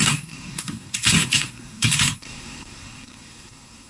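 Typing on a computer keyboard: several quick bursts of keystrokes in the first two and a half seconds.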